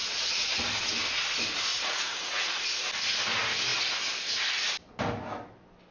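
Loud, steady hiss of air, like a compressed-air blow gun, that cuts off suddenly about five seconds in, followed by one short second blast.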